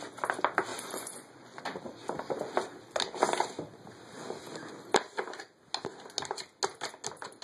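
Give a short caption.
A dog working a wooden treat-puzzle board with its nose and paws: irregular wooden clacks and knocks as the pegs and corks are pushed and bumped about in their slots.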